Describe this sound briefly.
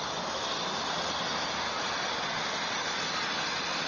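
Outdoor city ambience: a steady rumble of distant traffic.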